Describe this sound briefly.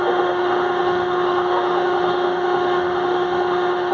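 Ship's crane motor switched on and running: a noisy, steady tone with overtones that holds the same pitch throughout.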